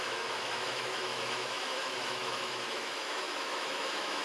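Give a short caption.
Countertop blender running continuously, puréeing tomatoes, cucumber, peppers and tomato juice into gazpacho.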